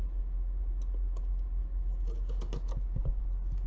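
A cardboard trading-card blaster box being handled, fingers tapping and picking at its top flap: a scattering of light, irregular clicks and taps over a low steady hum.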